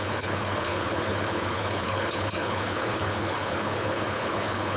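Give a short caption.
Metal spoon clinking and scraping in short runs against a jar and a nonstick wok as homemade horseradish is spooned onto frying rabbit pieces.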